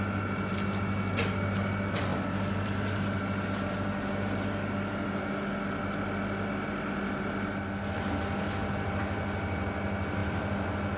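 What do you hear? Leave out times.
Steady hum of bakery kitchen machinery (ovens, fans and refrigeration), with a few sharp knocks and clatters from trays and work surfaces.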